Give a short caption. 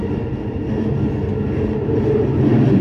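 Chūō Rapid Line E233-series electric train running, heard from just behind the driver's cab: a steady rumble of wheels on rail under a constant hum. Sharp clacks over rail joints and points come now and then.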